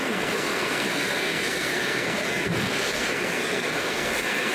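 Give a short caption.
Steady hiss of steam from two standing GWR Castle-class steam locomotives.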